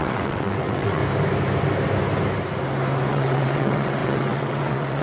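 Nougat-mixing machine beating a thick gaz (Persian nougat) mass in a metal bowl. Its motor makes a steady hum that drops slightly in pitch about two and a half seconds in, over a constant noisy din.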